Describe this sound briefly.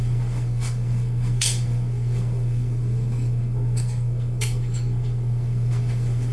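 Wall light switches clicking off.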